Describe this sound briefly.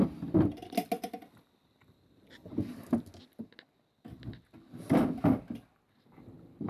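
A run of irregular knocks, thumps and rattles from objects being handled and moved about.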